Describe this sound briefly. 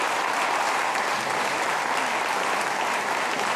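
Concert-hall audience applauding.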